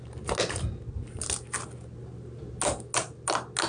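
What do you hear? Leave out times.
Slime being squeezed, stretched and pressed by hand, giving a string of irregular sharp pops and clicks.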